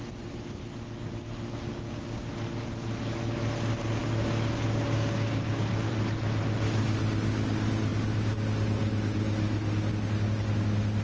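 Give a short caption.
Motorboat engine running under way, with water rushing and spraying past the hull and wind on the microphone.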